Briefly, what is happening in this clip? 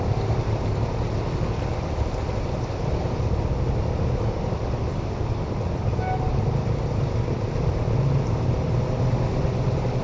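Small motorcycle engine running steadily at low speed while riding through floodwater, with the wash of tyres in the water and surrounding traffic.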